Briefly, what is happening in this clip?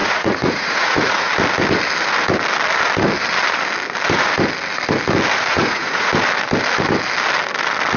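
Fireworks display: dense, rapid crackling and popping from gold crackling shells bursting overhead, continuous.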